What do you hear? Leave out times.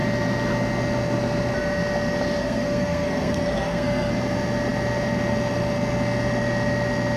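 Steady electrical hum with a few faint high steady tones, and now and then faint scratches and taps of a pen drawing on a paper strip.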